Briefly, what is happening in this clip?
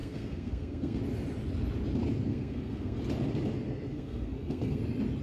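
Freight train cars rolling past, the wheels clicking over rail joints in an uneven rhythm over a steady rumble.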